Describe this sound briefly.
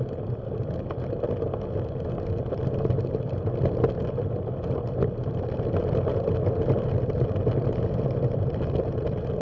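Bicycle rolling along a gravel path: a steady rumble and crunch of the tyres on loose gravel.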